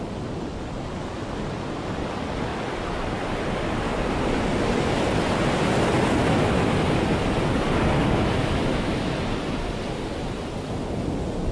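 Ocean surf: a wave swells up to a peak about halfway through and then washes back and fades.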